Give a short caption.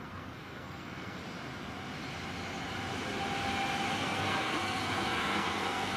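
A České dráhy RegioPanter electric multiple unit passing over the level crossing.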